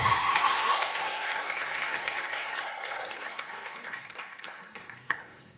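Audience applause, strongest at first and dying away over about six seconds.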